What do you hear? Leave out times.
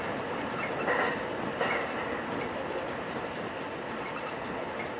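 Kintetsu Nara Line rapid express train running at speed through a tunnel, heard from the front of the train: a steady rumble of wheels on rail.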